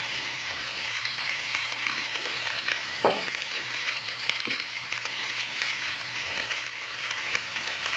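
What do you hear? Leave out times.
Rabbit pieces and sliced onions sizzling in butter in a frying pan.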